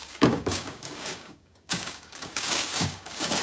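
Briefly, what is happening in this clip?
Sneakers being pulled out of their cardboard shoebox: irregular rustling and crinkling handling noise.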